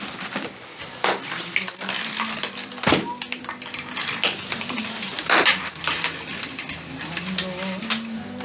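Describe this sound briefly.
Plastic ski boot buckles being clicked and clamped shut, a series of about a dozen sharp, irregular clicks and snaps.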